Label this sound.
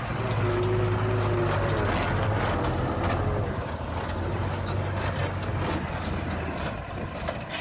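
dump truck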